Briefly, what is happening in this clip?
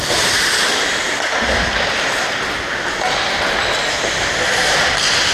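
Hockey skate blades scraping and carving on rink ice as the skater moves, with a few sharp knocks scattered through.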